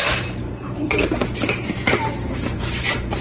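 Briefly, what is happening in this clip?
Off-screen kitchen handling noises.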